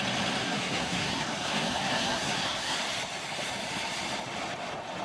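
Large engine idling steadily under a broad hiss, easing off a little in the second half.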